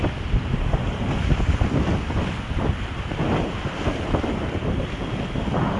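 Wind rumbling and buffeting on the microphone over the steady rush of river water.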